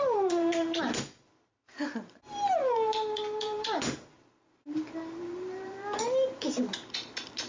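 Long, drawn-out "ooh" vocal calls, three in all: the first two slide down in pitch and then hold, and the third rises slowly.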